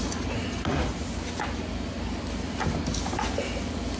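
Hands kneading ground venison and sausage seasoning in a stainless steel bowl: soft squishing, with a sharp knock about a second in and a few lighter clicks after.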